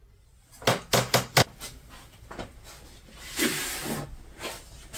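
A few light knocks and clunks in quick succession about a second in, as things are moved on a work table, then a brief rustle of paper being handled a few seconds later.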